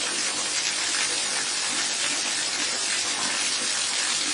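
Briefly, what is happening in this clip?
Waterfall: falling water rushing steadily as an even, mostly high hiss with little low rumble.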